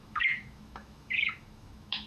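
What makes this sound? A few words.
budgie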